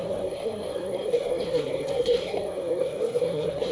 Interior Windmill, Zoom H6 with piezo…